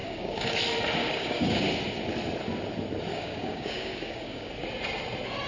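Ice hockey play close to the goal: skate blades scraping the ice and sticks clattering over the rink's steady background noise, with a dull knock about one and a half seconds in.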